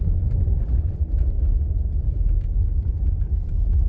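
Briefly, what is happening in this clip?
Inside the cab of a 2021 Toyota Hilux driving on a dirt road: a steady low rumble of tyres and engine.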